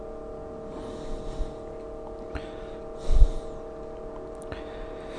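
A pause in a man's talk at a close microphone: a steady faint electrical hum, with a few soft breaths and a brief low bump about three and a half seconds in.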